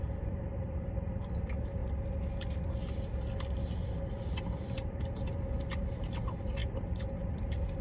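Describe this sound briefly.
A man biting into and chewing a fried chicken wing, with many small wet mouth clicks and little crunch, since the wing's skin is soft rather than crispy. A steady low hum runs underneath.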